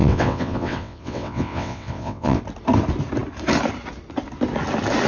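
Cardboard box being cut open with a box cutter and handled: a few sharp, hollow knocks on the cardboard at uneven intervals, with a scraping rustle near the end.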